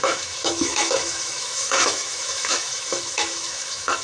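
Chopped onions frying in butter and oil, a steady sizzle, while a spoon stirs them with a string of sharp clicks and scrapes against the non-stick pan. The onions are being cooked until they turn light pink and translucent.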